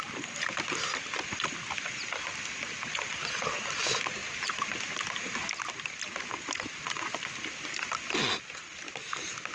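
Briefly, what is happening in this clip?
Close-up eating sounds: wet chewing and mouth-smacking over rice and pork eaten by hand.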